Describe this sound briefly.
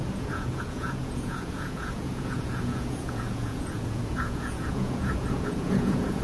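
Pencil hatching on paper.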